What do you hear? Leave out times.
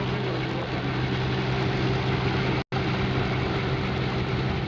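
Engine of a home-built, propeller-driven amphibious craft running steadily as the craft moves on water, a loud engine drone over rushing noise. For much of the time the drone holds one pitch.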